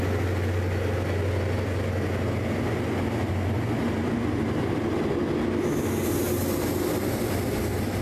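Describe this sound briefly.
GWR High Speed Train (InterCity 125) with Class 43 diesel power cars pulling away from the platform: a steady, deep engine drone with the coaches rolling past.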